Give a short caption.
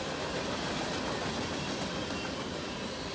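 A freight train of tank cars, covered hoppers and flatcars rolling past at steady speed: the steady rumble of steel wheels on the rails, with clicking as the wheels cross rail joints.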